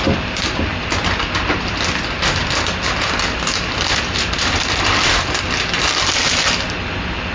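Irregular light clicks and crinkly rustling from handling, with a louder rustle about five and a half seconds in.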